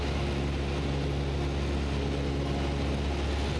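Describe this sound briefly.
Steady, unchanging drone of a light aircraft's engine and propeller, heard from inside the cabin.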